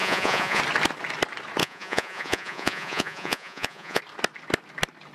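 Audience applauding at the close of a speech. A dense burst of clapping settles about one and a half seconds in into steady rhythmic clapping in unison, about three claps a second, which stops about five seconds in.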